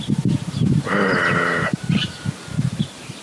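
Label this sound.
puppy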